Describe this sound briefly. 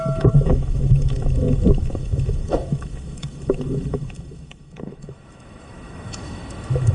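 Underwater sound of a diver.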